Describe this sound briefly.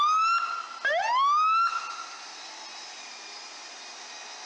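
Fire engine siren whooped in short bursts.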